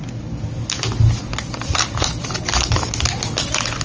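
A metallized anti-static bag being handled and pulled open, crinkling and crackling. The crackles are sparse at first and come thick and irregular from about a second in.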